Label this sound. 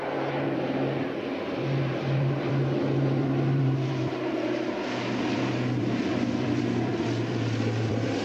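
propeller airplane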